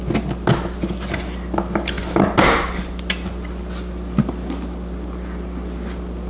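Plastic batter bowl with a snap-on lid being tipped and turned over on a countertop, giving a few knocks and clatters. The loudest comes about two and a half seconds in, with a short noisy tail.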